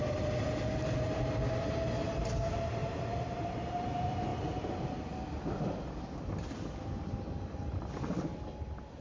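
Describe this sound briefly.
Taiwan Railway EMU500 electric multiple unit pulling out and accelerating past: a steady rumble of wheels on rail, with the electric motors' whine climbing in pitch, several tones rising together.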